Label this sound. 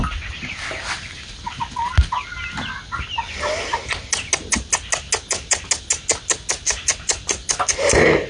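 chicken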